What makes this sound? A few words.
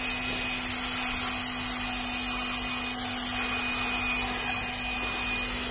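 air blower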